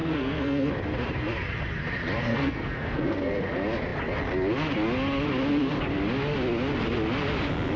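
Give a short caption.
2006 Honda CR250 two-stroke 250 cc motocross engine heard from on board, revving hard, its pitch rising and falling over and over as the bike is ridden through sand holes.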